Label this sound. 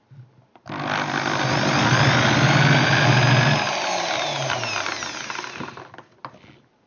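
hand drill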